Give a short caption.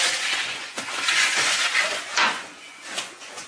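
Clattering and scraping of metal kitchenware.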